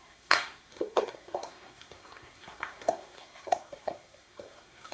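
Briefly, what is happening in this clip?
Boxer puppy gnawing a long hard chew: irregular teeth clicks, scrapes and crunches.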